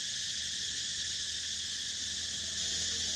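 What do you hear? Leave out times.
A steady, unbroken chorus of insects droning in several high bands, with no pauses.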